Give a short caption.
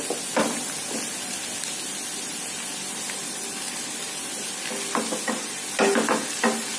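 Chopped garlic sizzling steadily in hot oil in a pan as it browns, stirred with a wooden spatula that scrapes and knocks against the pan.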